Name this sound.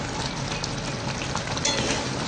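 stirring pan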